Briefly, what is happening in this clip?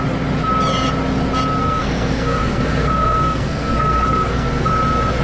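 Vishal combine harvester running steadily under load, its engine and threshing machinery making a loud, dense drone.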